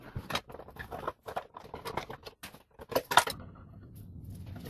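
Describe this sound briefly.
Scattered clicks, knocks and rustling of hand work on a switched-off bench belt-and-disc sander: hand tools on its metal housing while its sanding belt is changed. The knocks come at irregular times.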